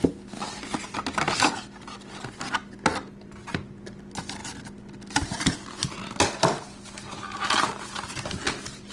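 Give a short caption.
A cardboard trading-card box opened by hand and the graded cards inside handled: irregular scraping and rubbing of cardboard, with light clicks and clacks from the hard plastic slab cases.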